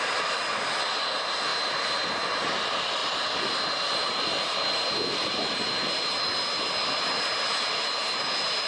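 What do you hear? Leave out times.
Jet Provost's Armstrong Siddeley Viper turbojet running close by as the jet taxis, a loud, steady jet rush with a high whine on top.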